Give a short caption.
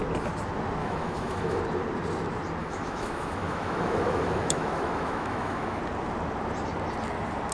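Scattered small clicks and taps as a 7 mm socket driver turns the worm-drive hose clamp on the intake's rubber coupler, over a steady outdoor background noise.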